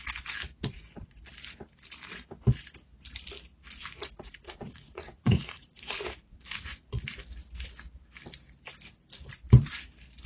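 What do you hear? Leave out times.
Glossy slime with makeup mixed in, kneaded, squeezed and pulled by hand against a glass plate: a rapid stream of small sticky clicks and crackles.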